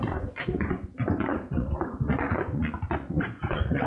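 Footsteps on a paved trail, an uneven run of several steps a second as people walk down a steep path.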